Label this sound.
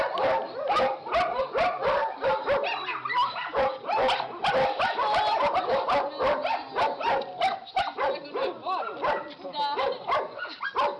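dog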